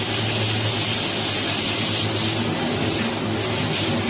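Steady hiss with a low hum underneath: constant background noise with no distinct events.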